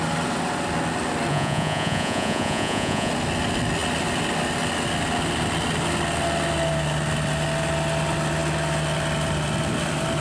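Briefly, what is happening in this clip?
Kubota tractor's diesel engine running steadily while pulling a rotary tiller.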